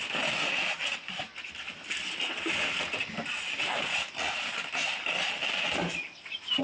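Plastic wrap and polystyrene foam packing rustling, crackling and squeaking as a subwoofer is worked out of its carton, with a louder bump near the end.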